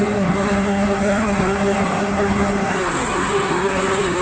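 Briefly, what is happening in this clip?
Red chilli grinding machine (spice pulveriser) running at full speed while dried red chillies are fed into it: a loud, steady mechanical hum.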